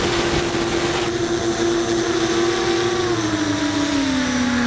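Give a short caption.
Brushless motors and 5-inch propellers of an FPV racing quadcopter whining, as picked up by the onboard camera.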